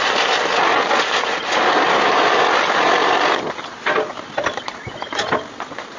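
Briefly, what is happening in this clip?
Oxy-fuel torch flame hissing steadily as it heats a steel round-stock rod clamped in a vise for bending.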